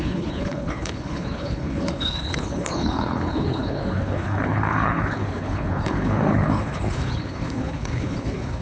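Open-air ambience: a steady low rumble with a few short bird chirps about two to three seconds in, and a swell of louder noise in the middle.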